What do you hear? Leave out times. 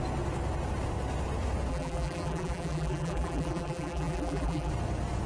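Steady drone of a semi truck's diesel engine and road noise, heard from inside the cab while it cruises along a paved road.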